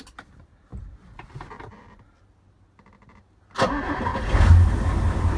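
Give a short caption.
Mercedes-Benz OM 403 V10 diesel in a Mercedes-Benz 1932 truck starting up, heard from the cab.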